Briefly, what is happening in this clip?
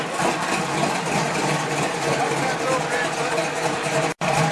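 A car engine running steadily.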